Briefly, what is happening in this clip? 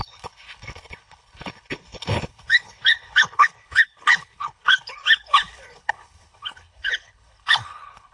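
Dogs barking and yipping in short, high-pitched bursts while wrestling.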